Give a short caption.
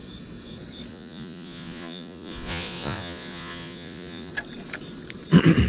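Crickets chirping steadily at night in a regular, even pulse over a low background hiss.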